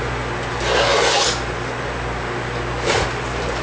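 Hand scraping along a cardboard box: a rasping scrape about a second in and a shorter one near three seconds.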